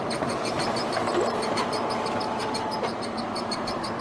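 Kyocera laser printer running while printing, with a fast, evenly repeating high squeak of about six chirps a second over its mechanical running. Light lubrication of the gears has not cured the squeak, and the owner thinks it is not likely to be the fuser.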